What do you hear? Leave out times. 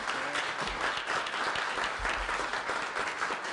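A room full of people applauding, many hands clapping together.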